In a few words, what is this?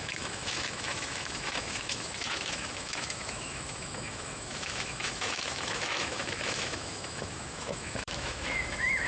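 rustling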